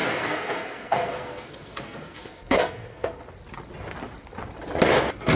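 Sheet-metal fluorescent light fixtures being stacked and handled, clanking and rattling against one another. It opens on a ringing clatter, then a few separate sharp knocks, with the loudest clank about five seconds in followed by a quick run of clattering.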